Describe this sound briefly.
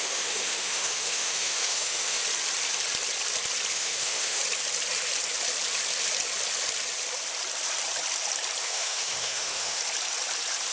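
A small creek waterfall: thin streams of water pouring over a mossy rock ledge and splashing onto the rocks and pool below, a steady, hissing splash.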